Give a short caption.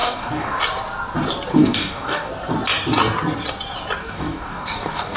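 Metal cutlery clinking against a plate of noodles a few sharp times, with chewing sounds in between.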